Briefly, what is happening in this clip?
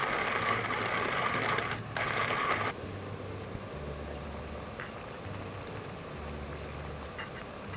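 Hand-cranked cast-iron coffee mill grinding coffee beans.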